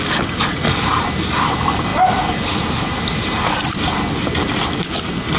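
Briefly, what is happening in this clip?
Garden-hose water hissing as it sprays from a nozzle lying in a shallow paddling pool, with splashes and sharp clicks as a golden retriever puppy wades through the water, and a few short puppy whimpers.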